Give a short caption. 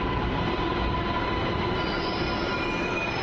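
MARTA rapid-transit train pulling into an underground station platform and slowing to a stop.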